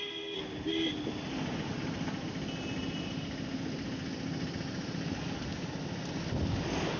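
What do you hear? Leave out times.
Road-vehicle horns honking.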